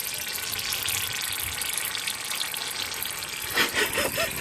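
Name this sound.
water jug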